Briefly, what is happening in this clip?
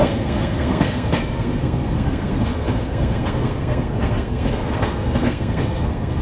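Passenger train running fast, heard from the open doorway of a coach: a steady loud rumble of wheels on the rails, with many sharp clicks and clatters mixed in.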